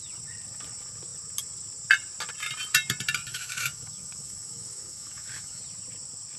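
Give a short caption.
Steady, high-pitched chorus of insects.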